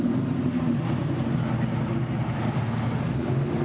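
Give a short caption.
Car engines idling steadily, with people talking around them.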